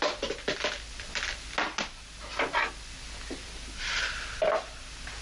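Bottles and containers being handled on a shelf: a run of light knocks and taps as they are picked up and set down, with a louder knock after about four and a half seconds.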